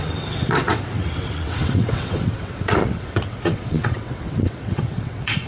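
Screwdriver working the heat-sink screws out of an inverter AC outdoor-unit circuit board: scattered sharp metal clicks and taps a second or two apart, over low handling noise of the board being held and turned.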